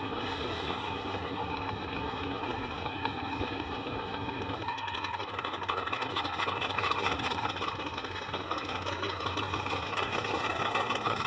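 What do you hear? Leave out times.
Recorded Class 50 diesel engine sound (English Electric 16-cylinder) played by a DCC sound decoder through a small EM2 speaker in a Hornby OO-gauge model. The engine drones steadily at idle.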